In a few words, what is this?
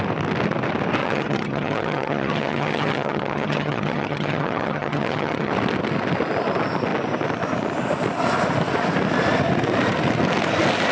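jet airliner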